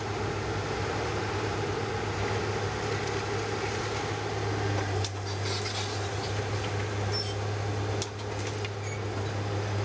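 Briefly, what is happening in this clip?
Diesel engines of heavy demolition machinery running steadily.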